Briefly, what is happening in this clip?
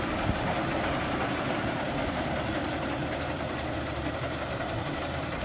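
Maxxi Bimo 102L rice combine harvester's diesel engine running steadily under load as the machine cuts and threshes rice, with a continuous mechanical clatter.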